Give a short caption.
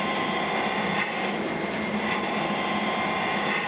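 Cam grinder's wheel grinding a lobe of a solid roller Ford FE camshaft.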